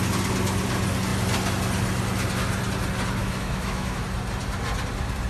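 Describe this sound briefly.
Heavy machine's engine running at a steady speed, a low even hum.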